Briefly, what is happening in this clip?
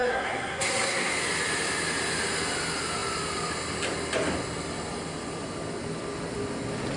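Train moving slowly over points.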